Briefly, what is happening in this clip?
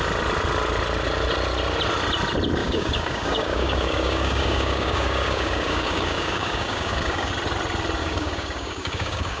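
Small motorcycle engine running as the bike rides along a rough dirt track, its note rising and falling with the throttle.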